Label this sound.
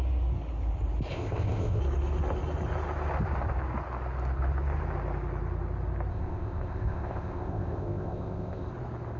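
truck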